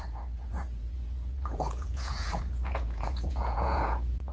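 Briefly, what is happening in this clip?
A pug eating pieces of a homemade dog cookie by hand: irregular chewing and wet mouth clicks, with a few longer snorting breaths, over a steady low hum.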